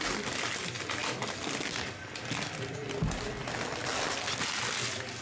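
Foil wrappers of 2023-24 Donruss basketball card packs crinkling as the packs are opened and handled, in irregular crackly bursts that are loudest about four to five seconds in.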